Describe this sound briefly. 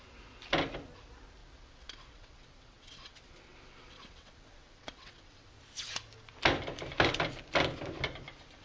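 Blue electrical tape being peeled off a steel knife blade after etching: scattered rustles and small taps.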